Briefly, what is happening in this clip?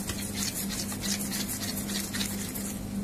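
Gloved hands shaping minced-meat köfte mixture into balls and patties: faint squishing and rubbing of meat and thin plastic gloves, with scattered small clicks over a steady low hum.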